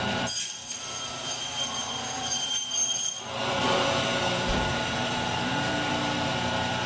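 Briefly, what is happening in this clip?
Vertical meat bandsaw running with a steady whine of several tones while its blade cuts through lamb racks and rib bone. The sound changes a few times as racks are fed through the blade.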